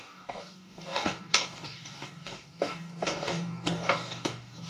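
A spatula scraping and knocking against a metal pot while egg, chicken and vegetables are stir-fried together: an irregular run of clinks and scrapes over a low steady hum.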